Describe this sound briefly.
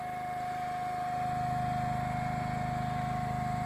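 Small engine of a ride-on greens roller running steadily as the machine rolls across the green, with a steady high whine over the engine hum.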